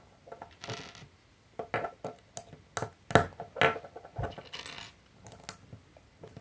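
Small plastic Lego bricks clicking and tapping as they are handled and pressed together by hand: a string of faint, irregular clicks with a few short scraping rustles.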